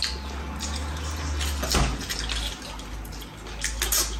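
Mealtime sounds at a dining table: a few short clicks and taps of hands, plates and cutlery, the sharpest about two seconds in, over a steady low rumble.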